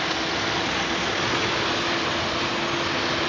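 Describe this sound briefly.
Street traffic: cars moving slowly past at close range.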